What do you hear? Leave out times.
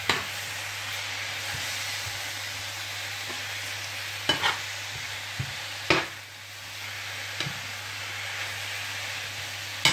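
Courgette slices frying in olive oil over medium-high heat, a steady sizzle as the courgettes give up their water.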